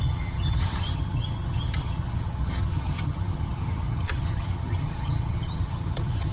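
Metal garden rake working loose, crumbly soil, with scattered scrapes and sharp clicks of the tines and a few steps on the dirt, over a steady low rumble. A few faint bird chirps at the start and again late on.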